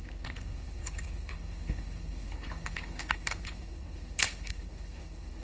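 Small scattered clicks and taps of a glass nail polish bottle, its screw cap and a plastic swatch wheel being handled as the bottle is opened for a second coat, with one sharper click about four seconds in. A steady low hum runs underneath.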